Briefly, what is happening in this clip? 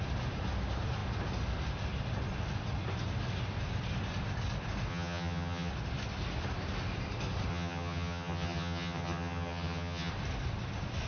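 Freight train of covered grain hopper wagons rolling past at close range: a steady, loud rumble of steel wheels on the rails, with irregular clicks from the wheels and rail joints.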